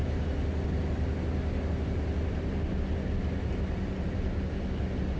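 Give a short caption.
Scania L94UB Wright Solar single-deck bus heard from inside the saloon.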